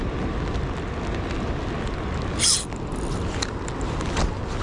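Steady low wind noise buffeting the action-camera microphone, with a brief hiss-like rustle about two and a half seconds in and a few light ticks near the end.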